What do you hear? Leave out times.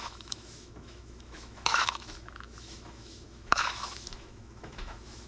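Metal spoon scooping chopped pecans from a plastic bowl and dropping them into tart shells in a metal mini muffin tin.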